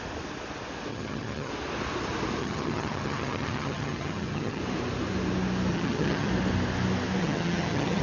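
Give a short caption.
Ocean surf and wind rushing steadily.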